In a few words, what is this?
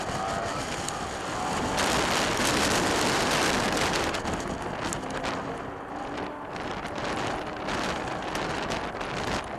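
race car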